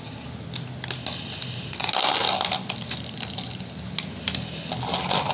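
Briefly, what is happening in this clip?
Thin plastic candy sachets crinkling and being torn open by hand, in scattered crackly bursts and small clicks.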